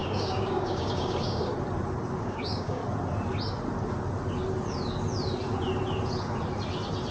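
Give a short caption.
Small birds chirping over and over, quick high calls, several sliding downward in pitch, over a steady low background noise.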